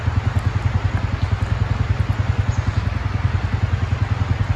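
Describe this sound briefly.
A small engine running steadily at idle, a fast, even low throb.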